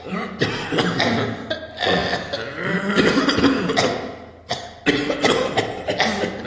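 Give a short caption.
A dense, irregular run of human coughs and throat-clearing sounds, one after another with barely a gap, with short voiced fragments in between.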